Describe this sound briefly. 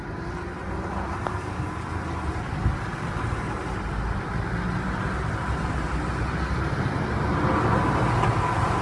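Road traffic on a wet, slushy street.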